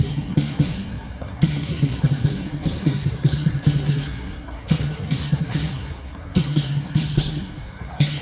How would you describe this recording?
Festivals, Walking on the road, Traditional and modern variety shows, Keelung Mid.Summer Ghost Festival